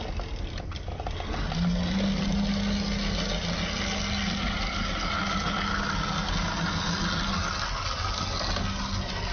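Märklin Z-scale V36 diesel model locomotive running on its track, its small electric motor whirring steadily. It gets louder about one and a half seconds in as the locomotive comes close.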